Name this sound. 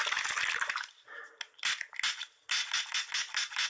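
spray bottle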